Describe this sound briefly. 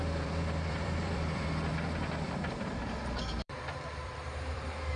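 Heavy diesel earthmoving machine running: a steady low engine drone with a thin whine on top.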